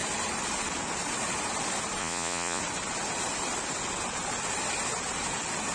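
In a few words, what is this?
train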